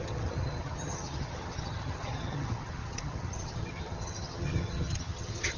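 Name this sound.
outdoor ambience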